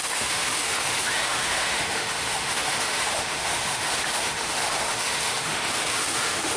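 Tissue paper rustling and crinkling as it is unwrapped by hand, a steady, uneven rustle throughout.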